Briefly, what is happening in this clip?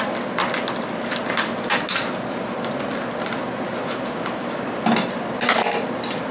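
Kitchen scissors snipping and cracking through a sea urchin's shell on a wooden cutting board, with scattered clicks and scrapes as it is cut open.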